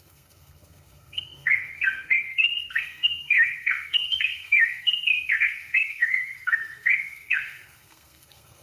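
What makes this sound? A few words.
bulbul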